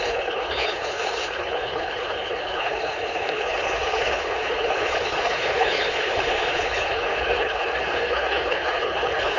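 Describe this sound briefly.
1:16 RC model tank, a T12 recovery vehicle on a Heng Long M26 Pershing base, driving and turning: steady rattling and scraping of its tracks and drive gear.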